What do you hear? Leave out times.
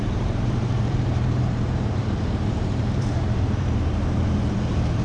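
Midtown street traffic noise: a steady low engine hum with a constant wash of road noise.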